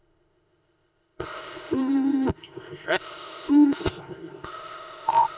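Police two-way radio channel: a faint steady tone, then radio hiss with a loud low buzzing tone sounding twice, about half a second each and a second and a half apart, and a short higher beep near the end.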